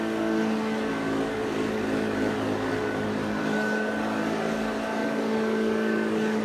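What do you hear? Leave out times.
Hoover Junior U1104 upright vacuum cleaner running steadily with an even motor hum as it is pushed over carpet.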